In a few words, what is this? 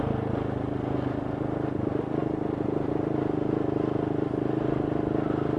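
motorcycle engine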